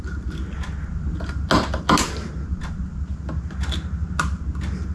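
Light metallic clicks and ticks of a thin piston ring being walked by hand into the ring groove of a Wiseco two-stroke piston. Two sharper clicks come about two seconds in, and another near the end.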